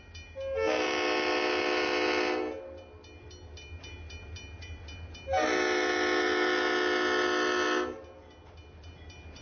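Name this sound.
train horn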